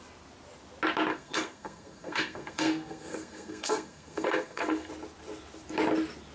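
The steel motor rotor of a vintage Frigidaire rotary fridge compressor being fitted onto the pump shaft and turned by hand, clinking against the metal pump body about eight times, each clink ringing briefly.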